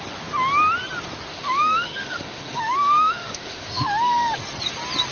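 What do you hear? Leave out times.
Newborn puppy whimpering.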